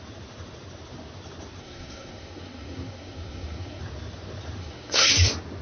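Wax-based Derwent Chromaflow coloured pencil scratching faintly on drawing paper as a colour swatch is shaded, in two short spells. About four and a half seconds in comes a brief louder rustle with a low thump.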